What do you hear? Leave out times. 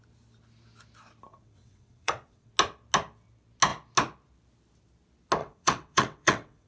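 A wooden mallet striking the wooden mallet head clamped in a vise.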